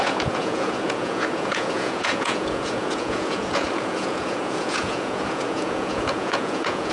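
Scattered sharp plastic clicks and knocks as a battery is worked into the battery bay of an HP G7 laptop, the loudest a quick double click about two seconds in, over a faint steady hiss.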